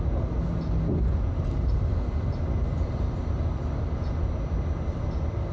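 R68A subway car running along the track, heard from inside the car: a steady low rumble, with a knock right at the start and another about a second in.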